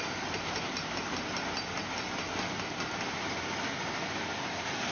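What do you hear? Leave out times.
Hydraulic breaker on an Akerman EC420 excavator hammering concrete: a fast, steady clatter of blows over the continuous running of a rock crusher and diesel machinery.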